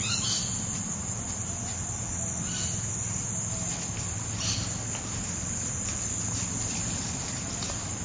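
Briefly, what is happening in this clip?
Steady, high-pitched insect chorus, with a few brief rustles and scratches of dogs digging and nosing in dry leaf litter.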